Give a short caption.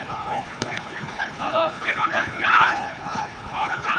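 Distant, untranscribed voices of football players and spectators calling out and talking, coming and going in spells, over a steady outdoor background, with a few short sharp knocks.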